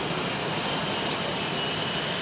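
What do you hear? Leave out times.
Twin jet engines of Blue Angels F/A-18 Hornets running at taxi power as the jets roll into parking.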